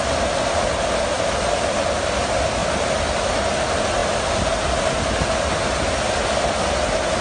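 Loud, steady rush of airflow and engine drone inside a military transport aircraft's cargo hold with the rear ramp open in flight, with a constant mid-pitched hum under the rushing noise.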